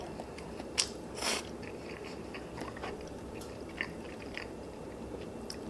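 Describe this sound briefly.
Close-miked eating of gamjatang and seokbakji radish kimchi: chewing and biting with scattered crunches and small sharp clicks. A few louder sharp sounds stand out.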